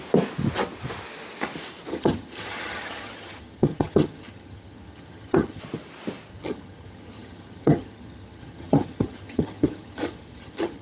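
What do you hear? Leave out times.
Pet skunk stomping its front feet on a rug in irregular bursts of sharp thumps, a few at a time with short pauses between; the stomps are play, the mark of a happy skunk.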